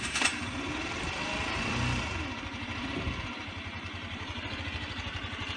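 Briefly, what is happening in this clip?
Baotian X 50 cc four-stroke scooter engine started on the starter: a brief crank.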